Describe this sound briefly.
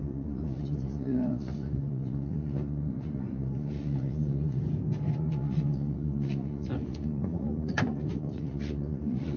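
Cableway gondola in motion: a steady low rumble and hum.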